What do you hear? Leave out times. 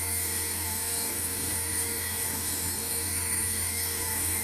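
A steady low electrical hum with a few faint higher steady tones over it, unchanging throughout; no handling clicks stand out.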